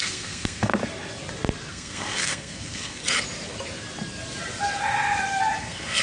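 Raw potato being cut against an upright bonti blade: a few sharp clicks and crunches, loudest between a half and one and a half seconds in. A rooster crows for about a second, some four and a half seconds in.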